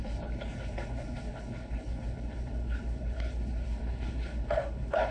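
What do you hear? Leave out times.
Red chile sauce being worked through a plastic strainer into a pot on the stove: faint scraping and pattering over a low steady hum.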